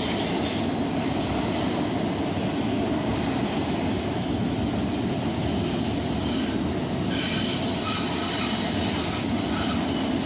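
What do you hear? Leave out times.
Double-stack intermodal freight cars rolling past with a loud, steady rumble of wheels on rail.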